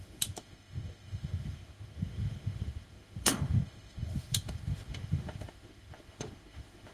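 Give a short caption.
Spring-loaded desoldering pump (solder sucker) firing as it sucks molten solder off the board's joints.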